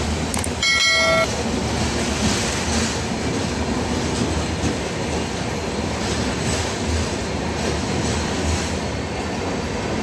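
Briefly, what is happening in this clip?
LHB passenger coaches of a departing express rolling past, a steady rumble of wheels on rail with clickety-clack over the joints.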